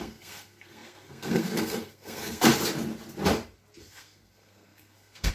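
Freezer drawer being pulled open, rummaged in and shut: a run of clicks, knocks and rattles, ending in a heavy thump near the end as it closes.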